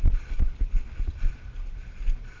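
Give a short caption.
Wind and movement buffeting the microphone of a body-worn action camera during running and crawling.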